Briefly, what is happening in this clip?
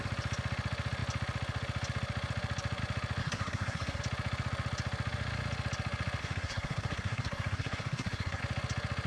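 Quadro Qooder 400 four-wheel scooter's single-cylinder engine idling steadily.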